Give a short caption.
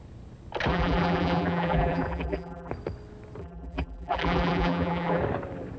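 Uzi 9mm submachine gun fired full-auto with no muzzle brake, in four bursts of rapid shots.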